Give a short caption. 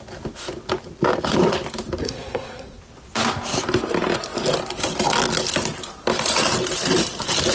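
Plastic shrink wrap crinkling and tearing as it is pulled off a cardboard box, with scattered clicks and knocks of the box being handled.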